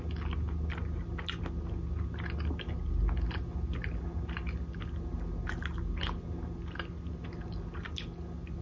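A person chewing a soft bite of a fish sandwich with tartar and Big Mac sauce, close to the microphone: faint, irregular small wet clicks and smacks of the mouth.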